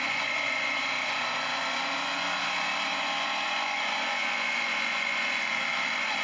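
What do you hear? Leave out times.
Suzuki Gladius motorcycle's V-twin engine running steadily while riding downhill.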